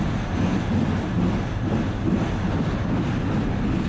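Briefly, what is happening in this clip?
Schwarzkopf Speed Racer coaster train running along its steel track, heard from the back car: a steady, loud rumble and clatter of wheels on rails.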